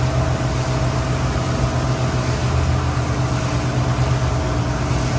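Motorboat engine running steadily underway, an even low drone over the rush of water along the hull.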